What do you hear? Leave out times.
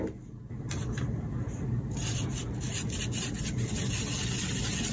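A paintbrush scrubbing paint into crushed Orbeez water beads on a ceramic plate.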